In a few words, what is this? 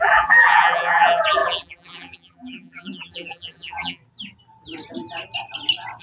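chicken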